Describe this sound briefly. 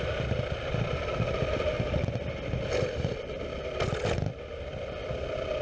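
Traxxas X-Maxx electric RC truck heard from its onboard camera at speed.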